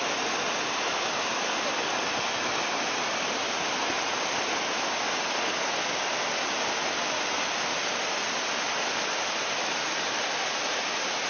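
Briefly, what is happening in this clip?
Tall multi-stranded waterfall plunging onto rocks into a spray-filled pool: a steady, loud, hissing rush of falling water that does not let up.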